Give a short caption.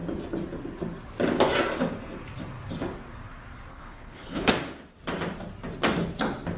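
Irregular knocks, clunks and scrapes of 4L80E overdrive clutch housing parts being handled on a steel workbench, as an aluminium piston and its rubber lip seal are worked together. A few of the knocks are much louder than the rest.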